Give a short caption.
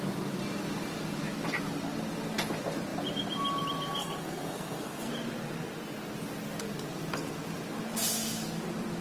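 Heavy diesel engine running steadily.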